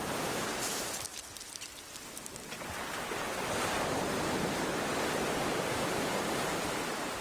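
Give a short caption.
Sea waves breaking and washing up the beach in a steady rush of surf.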